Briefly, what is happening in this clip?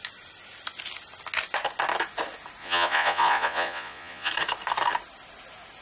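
A hook knife ground from an old saw blade cutting into the bowl of a wooden spoon carved from hard, very dry wood.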